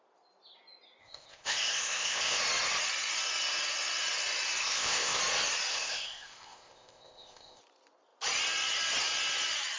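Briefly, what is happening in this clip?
Power saw cutting through a branch or thin tree trunk in two runs.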